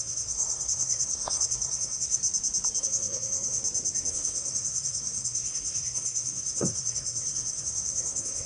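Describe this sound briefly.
Steady high-pitched chorus of insects droning with a fine, rapid pulse, with a few faint knocks.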